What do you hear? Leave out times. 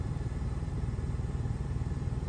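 Helicopter in flight, heard from inside the cabin: a loud, steady drone of rotor and engine, heavy in the low end.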